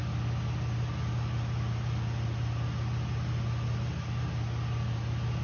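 Chevrolet Uplander minivan engine idling: a steady low hum. The idle is smooth and the valve train is muffled but not completely gone, which the owners put down to an engine oil additive added a few minutes earlier.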